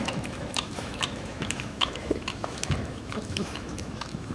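4.5-week-old Great Dane puppies play-fighting and mouthing each other: irregular small clicks, snaps and scuffles of teeth and bodies.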